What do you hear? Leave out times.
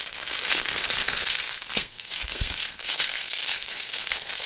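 Clear plastic packaging crinkling and crackling as hands handle and unwrap a strip of small sealed bags of diamond-painting drills, with many quick sharp crackles throughout.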